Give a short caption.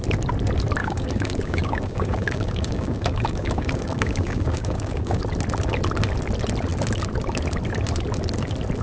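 Bubbling cauldron: a steady, continuous run of small liquid pops and gurgles over a low, even rumble.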